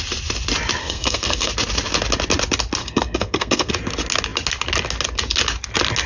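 Tiny diamond-painting diamonds poured from a small plastic baggie into a screw-top storage jar: a rapid patter of tiny clicks that thickens about a second in.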